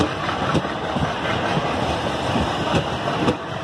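Indian Railways passenger coaches rolling past close by: a steady rush of running noise, with the wheels clattering over rail joints in scattered knocks.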